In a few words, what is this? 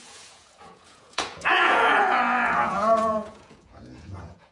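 dog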